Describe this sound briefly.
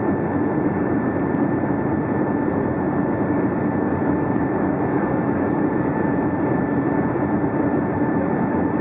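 Steady roar of a Boeing 757-200's engines and rushing air heard inside the passenger cabin on approach with flaps extended, with a thin steady whine over it.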